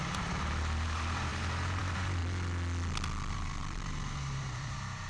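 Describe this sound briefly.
Motorcycle engine heard from an onboard camera at racing speed, its note stepping up and down through the gears.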